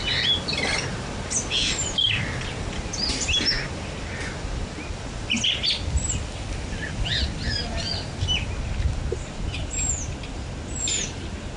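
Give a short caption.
Wild birds calling: many short, high chirps and quick downward-sliding whistles in scattered clusters, over faint low background noise.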